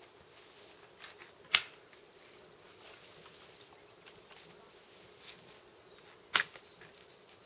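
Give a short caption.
Dry twigs and branches snapping with sharp cracks, about ten at irregular intervals, as cut pine saplings are handled and pulled through the brush.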